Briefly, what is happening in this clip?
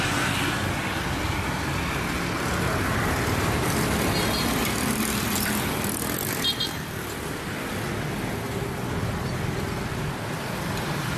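Steady road traffic noise, a continuous rumble of passing vehicles that swells and eases a couple of times.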